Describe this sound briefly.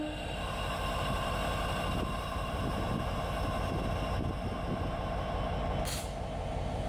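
Diesel locomotive engine running steadily.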